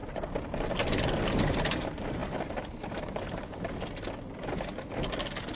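A vehicle driving on a rough road, with steady rumbling and two spells of dense rattling and crunching, about half a second in and again around four and a half seconds in.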